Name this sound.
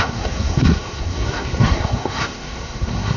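footsteps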